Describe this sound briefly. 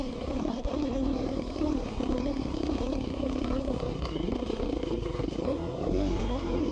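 Dirt bike engine revving up and down over and over as the bike is ridden through a stretch of sand whoops.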